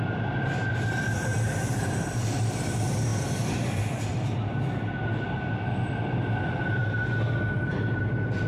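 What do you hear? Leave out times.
TTC T1 subway train rolling past along the station platform: a steady low rumble from the cars with a high, slightly wavering whine from the wheels and running gear, and occasional light clicks.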